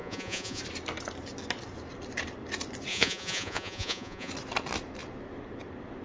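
Paper cards and a folded leaflet being handled and unfolded: light rustling with scattered small clicks and taps.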